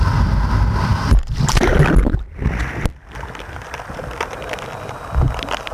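Water gurgling and sloshing close to a kayak at the waterline, with small drips and splashes. A loud low rumble fills the first half, cut by two brief dropouts, before it settles to a steadier, quieter water noise.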